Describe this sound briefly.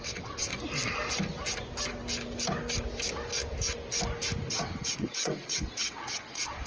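Ratchet and socket working on small bolts in a car's engine bay, with scattered sharp metallic clicks and taps.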